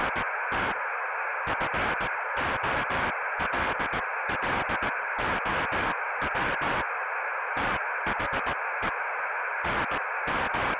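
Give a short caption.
Loud, steady static hiss centred in the midrange, broken by harsh crackling bursts that cut in and out irregularly, with two longer lulls in the crackle. The noise is like that of a damaged analog videotape.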